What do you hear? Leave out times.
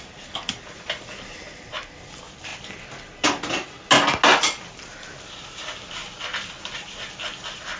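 Socket and breaker bar on the main bearing cap nuts of an MG TD engine, clicking and clinking in metal as the torqued nuts are undone.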